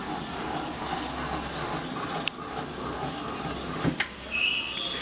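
Hobart P660 60-quart mixer running with its dough hook in an empty bowl: a steady mechanical whir, with a few sharp clicks and a brief high squeak near the end.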